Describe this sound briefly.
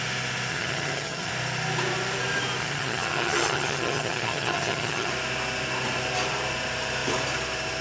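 Takeuchi compact excavator's diesel engine running steadily.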